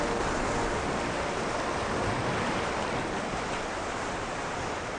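Steady rushing of ocean surf, slowly fading out.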